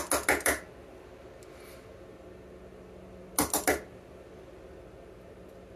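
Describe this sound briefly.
Small metal clicks and taps as a TESA T80 dimple lock cylinder is taken apart with tweezers to remove its pins.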